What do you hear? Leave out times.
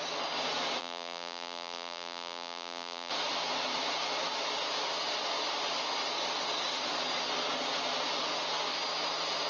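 Benchtop table saw running with a steady, high motor whine, its blade cutting pallet-pine boards.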